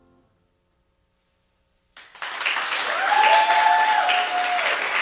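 The last piano chord dies away into a moment of silence, then audience applause breaks out suddenly about two seconds in, with a few voices cheering over the clapping.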